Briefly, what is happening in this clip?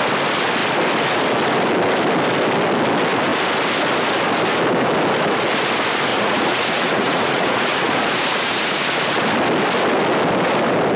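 Loud steady wind rush over the microphone mixed with the running noise of an electric multiple unit local train moving at speed, recorded out of the coach's open window.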